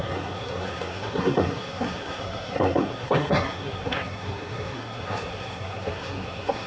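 Spoon scraping and knocking against a ceramic bowl while stirring flour and warm water into a dough: a few faint scrapes, with the loudest cluster of short scrapes about two and a half to three and a half seconds in.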